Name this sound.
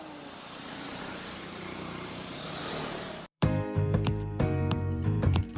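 motorcycle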